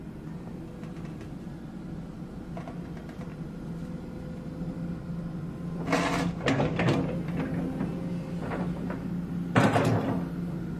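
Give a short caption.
Kobelco SK125SR-3 hydraulic excavator's diesel engine running steadily while the boom and arm are worked.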